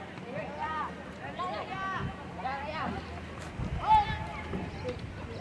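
Players and coaches shouting across a football pitch: a string of short calls about a second apart, the loudest about three and a half seconds in.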